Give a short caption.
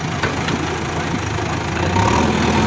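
Diesel engines running steadily, led by a JCB backhoe loader at work. Its note rises and falls a few times as it pushes soil and lifts its loaded front bucket.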